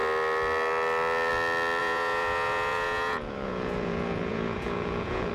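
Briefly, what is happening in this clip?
Yamaha Mio Sporty scooter's modified single-cylinder engine under hard acceleration on a top-speed run.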